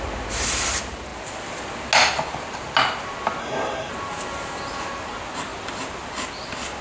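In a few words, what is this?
power tool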